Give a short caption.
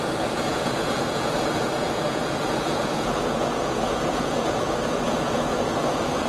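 Steady jet aircraft noise in flight: a continuous rushing engine and air noise with a faint high whine.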